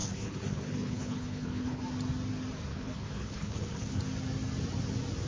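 A motor running steadily: a low rumble with a steady hum.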